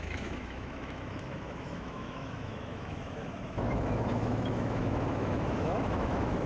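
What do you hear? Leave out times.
Street traffic noise with people's voices in the background.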